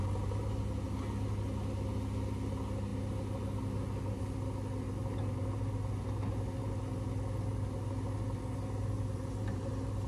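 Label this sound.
diesel engine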